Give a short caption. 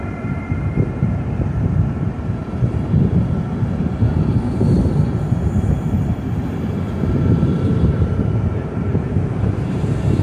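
Passenger coaches behind a Siemens Taurus electric locomotive rolling past at close range: a steady rumble of wheels on rail.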